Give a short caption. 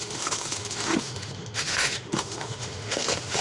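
A cardboard box being opened and an electric door lock unpacked: irregular rustling of cardboard and crinkling of a plastic bag, with scattered clicks and light knocks as the steel lock and its parts are handled.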